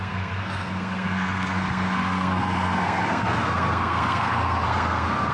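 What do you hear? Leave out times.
A car passing on a nearby road.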